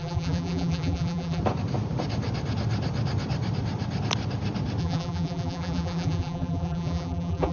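A coloured pencil shading back and forth on sketchbook paper in rapid, even strokes, with a few light ticks. The strokes stop about six and a half seconds in.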